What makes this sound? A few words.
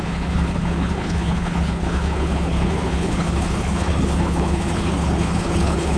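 bulldozer engine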